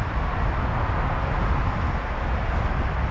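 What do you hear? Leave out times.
A car driving on a city road.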